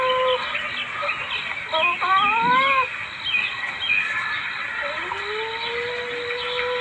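Civet calls played as a hunting lure: long drawn-out, mewing calls at a steady pitch, one ending about half a second in, a short rising call about two seconds in, and another that rises about five seconds in and then holds. Faint chirps in the background.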